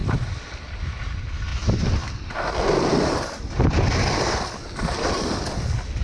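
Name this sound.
skis on snow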